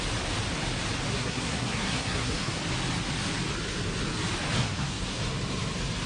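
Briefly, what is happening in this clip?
Loud, steady rush of water from a waterfall and the fast river below it.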